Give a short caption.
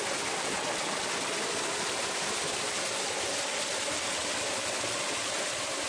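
Small mountain creek splashing down a little cascade over rocks: a steady rush of water.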